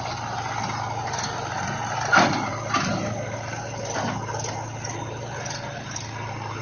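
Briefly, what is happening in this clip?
Diesel engines of a JCB 3DX backhoe loader and a Mahindra tractor running at a steady hum.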